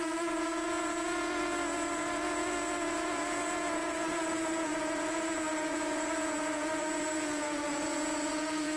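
Walkera Runner 250 quadcopter's motors and propellers whining steadily in flight, rising and falling in pitch once near the end. A thin, steady high-pitched tone sits above it.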